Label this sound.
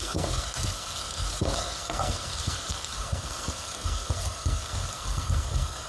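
frying onion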